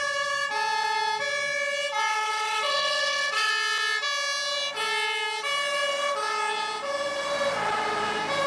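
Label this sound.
fire truck siren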